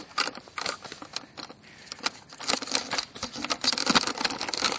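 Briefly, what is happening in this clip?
Constant irregular rattling, knocking and rustling from a camera mounted on a Nerf Quadshot blaster as the blaster is jostled and carried about.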